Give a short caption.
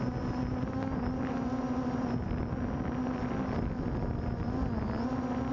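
DJI Phantom 2 quadcopter's electric motors and propellers buzzing, heard from the drone's own camera. The pitch wavers and shifts up and down several times as the motors change speed, with wind rushing over the microphone.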